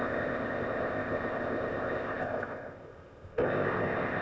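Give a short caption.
Metal lathe running while turning down a stack of steel discs, a steady machine noise.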